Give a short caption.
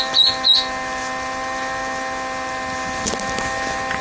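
Indian Runner/Khaki Campbell cross duckling peeping in four bouts of rapid, high-pitched peeps, over a steady hum.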